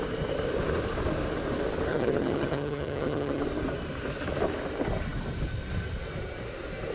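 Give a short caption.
Fat bike ridden along dirt singletrack: its wide knobby tyres hum and crunch over the trail, with wind rushing on the microphone and the bike rattling.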